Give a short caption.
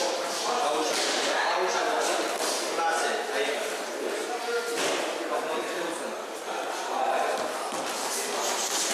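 Boxing gloves landing punches in a sparring bout: scattered sharp thuds and slaps.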